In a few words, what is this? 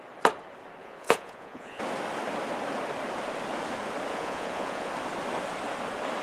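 wood chopping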